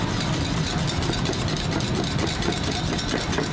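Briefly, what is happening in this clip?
Wire whisk beating rapidly against a stainless-steel saucepan, a fast steady scraping and clinking as raw butter is whisked into the egg-yolk base of a béarnaise. A steady low hum runs underneath.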